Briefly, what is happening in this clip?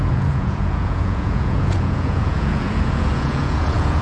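Diesel semi-truck engine idling with a steady low hum.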